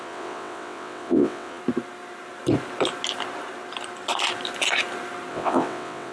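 Hard plastic toy pieces being handled: a plastic Minnie Mouse figure having its snap-on dress pulled off and the piece set down, giving a scattering of light clicks and taps, some in quick little clusters.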